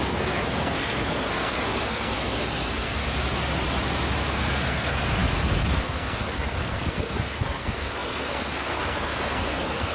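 High-pressure wand at a self-serve car wash spraying water onto a car's body, a steady loud hiss of spray. A heavy low rumble under it drops away about five and a half seconds in.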